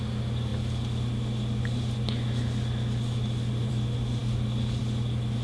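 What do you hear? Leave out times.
Steady low hum with a faint high whine above it, unchanging throughout. Any sound of the crochet hook and yarn is lost under it.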